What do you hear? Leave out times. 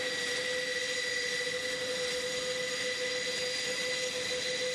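Airbus A400M Atlas's four TP400-D6 turboprop engines and eight-bladed propellers running on the ground: a loud, steady whine with a strong high tone over a rushing drone.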